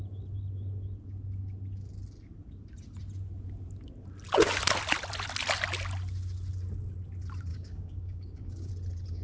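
A hooked bass splashing at the surface beside a kayak: one loud burst of splashing that starts sharply about halfway through and lasts over a second. A low steady rumble runs underneath.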